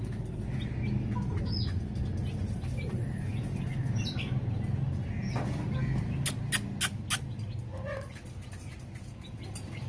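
Aseel chicks cheeping in short, scattered calls over a steady low hum, with a quick run of sharp clicks a little past the middle.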